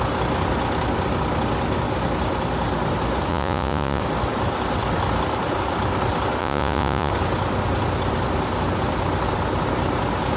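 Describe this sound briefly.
Steady road-vehicle engine noise, like a lorry idling, with a continuous low rumble and hum and no distinct events.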